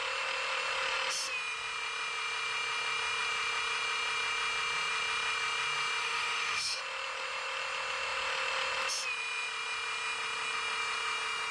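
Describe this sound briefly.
Small electric motor of a scale-model wheel loader's hydraulic pump running with a steady high whine.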